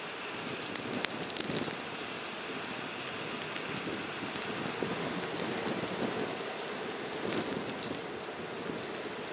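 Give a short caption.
Blizzard wind blowing steadily and driving fine snow, which makes a steady hiss peppered with small ticks, swelling in a few gusts.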